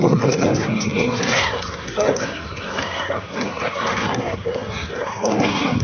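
Motorcycle engine running in fourth gear at low speed on a rough dirt track: an uneven rumble with rattling and knocking from the bumps.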